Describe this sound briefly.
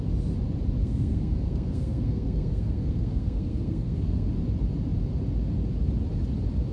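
Steady, low cabin rumble of a jet airliner on final approach with its flaps extended: engine and airflow noise heard from inside the cabin at a window seat.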